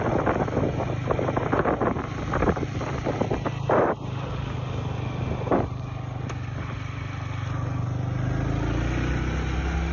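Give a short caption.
Yamaha R15 V3's single-cylinder engine running steadily while riding.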